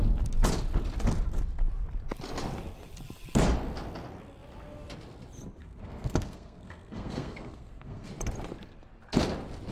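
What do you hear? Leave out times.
BMX bikes riding on a concrete skatepark: tyres rolling and a series of sharp thuds and clanks from landings and ramp hits.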